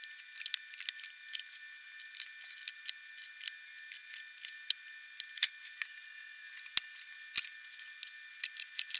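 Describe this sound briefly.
Cleco fasteners being set with Cleco pliers into the holes of an aluminium aircraft skin and its ribs and spar: faint, irregular small metallic clicks, sometimes several in quick succession.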